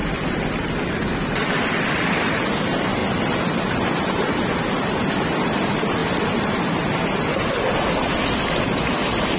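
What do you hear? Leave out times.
Potato slices frying in hot oil in a pan over a wood fire.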